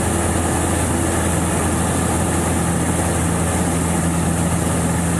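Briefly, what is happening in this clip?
Steady drone of a Pitts Special S-2A's four-cylinder Lycoming engine and propeller in flight, heard from the open cockpit.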